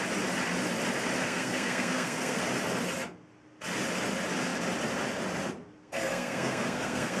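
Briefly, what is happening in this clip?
Handheld power tool cutting the truck's sheet-metal wall, running steadily with a motor hum under a loud metal-cutting hiss.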